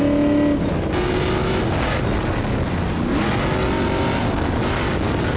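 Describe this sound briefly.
Stadium Super Truck's V8 engine heard from inside the cab under race conditions, its pitch climbing under acceleration and dropping back at shifts and braking, over and over.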